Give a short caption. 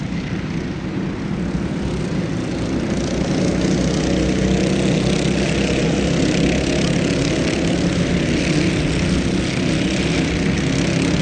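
Several racing karts' engines running together on a circuit, a dense buzzing drone. The pitch wavers as the karts accelerate and lift through corners.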